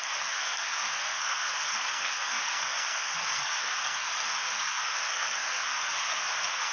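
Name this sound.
rain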